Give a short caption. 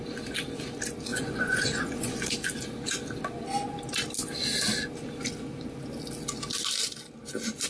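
Close-up eating sounds: chewing mouthfuls of fried rice vermicelli and lettuce, with many irregular clicks and taps as fingers pick food off a printed tray.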